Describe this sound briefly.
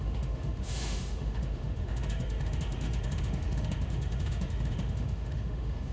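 BNSF freight train's diesel locomotive idling with a steady low rumble.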